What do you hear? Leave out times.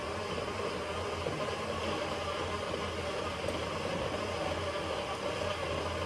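Over-the-range microwave's vent fan running steadily: an even whooshing noise with a low hum.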